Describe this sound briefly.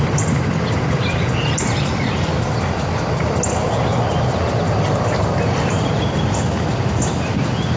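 A horse's hoofbeats, muffled on sand arena footing, over steady outdoor background noise.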